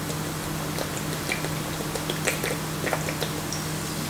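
Person gulping water from a plastic bottle: faint swallows and small clicks at irregular intervals.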